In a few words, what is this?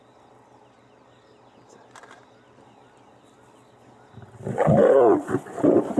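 lion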